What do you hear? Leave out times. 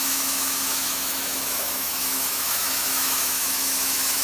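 Carpet-cleaning extraction wand drawing air and water up from the carpet, a steady rushing hiss.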